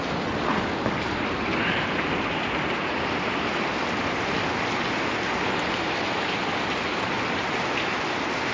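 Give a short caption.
Rain falling steadily, an even hiss of drops on hard surfaces.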